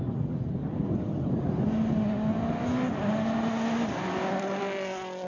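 Mini John Cooper Works WRC rally car's turbocharged four-cylinder engine at full throttle, passing close on a loose gravel road, with the rush of tyres and gravel under it. The engine note breaks briefly about two and a half and three and a half seconds in, and its pitch drops as the car goes by.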